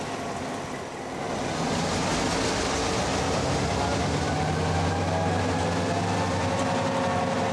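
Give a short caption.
EMD GP7 diesel-electric locomotive with its 16-cylinder 567 two-stroke diesel engine running.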